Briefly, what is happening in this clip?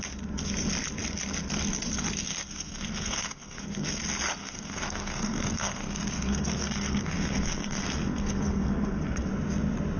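Foil wrapper of a 1993-94 Topps Stadium Club basketball card pack being torn open and crinkled in the hands, with crackles and clicks.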